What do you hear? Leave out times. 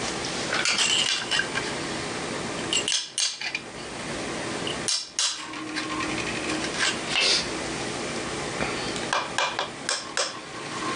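Steel bolts and hand tools clinking and tapping against each other and against an LS 5.3L V8's front cover as the cover bolts are fitted.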